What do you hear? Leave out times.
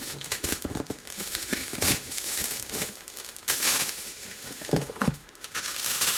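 Plastic shrink wrap being torn and pulled off a cardboard box.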